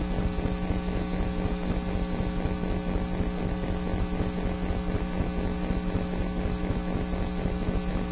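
Steady electrical mains hum with a faint hiss on the courtroom's audio feed, with no voices or events.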